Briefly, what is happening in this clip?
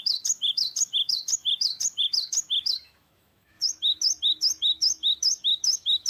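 Cinereous tit (gelatik batu) singing loudly.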